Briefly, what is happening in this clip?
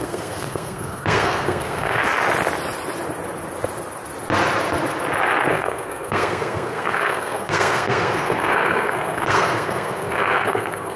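Distant fireworks display.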